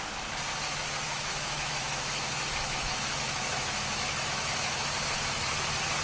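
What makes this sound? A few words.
truck engine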